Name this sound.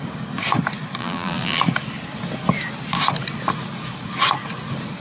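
knife chopping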